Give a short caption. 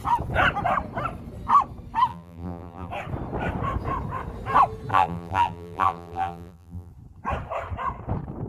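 Small Shih Tzu–Yorkie mix dog yapping in quick runs of short, high barks during rough play with other dogs.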